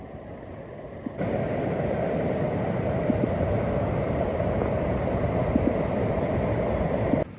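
A steady, loud rushing noise that cuts in abruptly about one and a half seconds in and cuts off just as abruptly near the end, with a few faint ticks in it.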